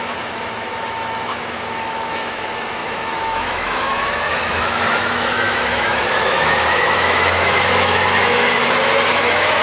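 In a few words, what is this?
diesel railcar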